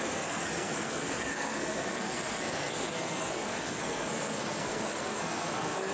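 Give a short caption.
Indoor fountain water falling and splashing in a steady, unbroken rush.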